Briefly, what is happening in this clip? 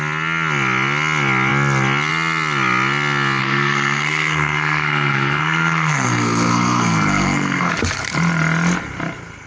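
Snow bike's engine (a dirt bike on a Timbersled track kit) running under throttle through deep powder, its note wavering up and down with the throttle.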